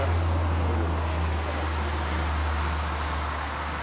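A vehicle engine idling, a steady low hum under a constant hiss, with faint voices in the background.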